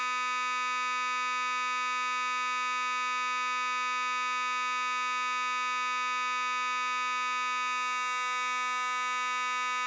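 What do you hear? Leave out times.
Faraday (FOS) 6120 fire alarm horn sounding continuously.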